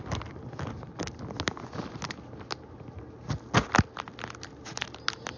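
A clear plastic bag being crinkled and crushed in gloved hands close to the microphone: a run of irregular sharp crackles and crunches, loudest a little after three and a half seconds in.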